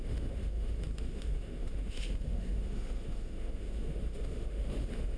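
Nissan Patrol GR Y61 driving slowly over a rough dirt track, heard from inside the cab: a steady low rumble of engine and tyres on gravel.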